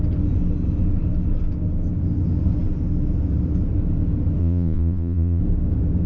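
Takeuchi TB2150 excavator's diesel engine running steadily with a low, even drone and no revving.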